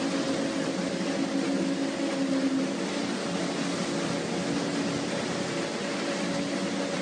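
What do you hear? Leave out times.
Steady rush of water and small fish pouring from a pipe into a ship's fish tank, over a steady low machinery hum.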